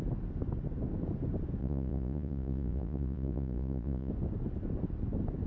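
Steady low rumble of wind and road noise from a car driving, with wind buffeting the microphone.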